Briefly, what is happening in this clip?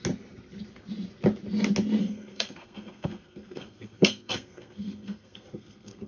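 Scattered small clicks and knocks of a hex driver and hard plastic RC car chassis parts being worked and pulled apart on a wooden table.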